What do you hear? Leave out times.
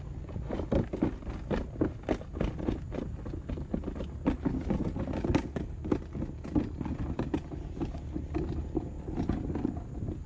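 Rustling, scraping and irregular knocks of a fabric keep bag being handled with a freshly caught tilapia inside it, the fish jolting the bag.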